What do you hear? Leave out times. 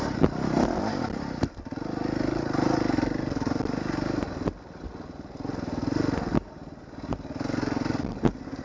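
Dirt bike engine running at low speed on a rocky trail.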